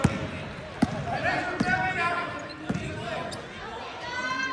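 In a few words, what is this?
basketball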